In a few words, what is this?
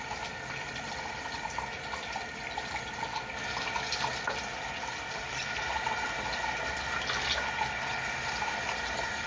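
water tap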